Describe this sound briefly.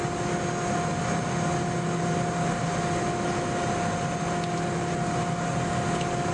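Cabin noise inside a Boeing 717-200 taxiing: its rear-mounted Rolls-Royce BR715 turbofans run at low power, giving a steady hum with a constant mid-pitched whine over an even rush of air.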